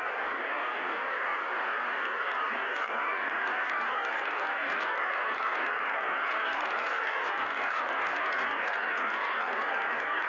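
Large stadium crowd making a steady, even noise that slowly grows a little louder.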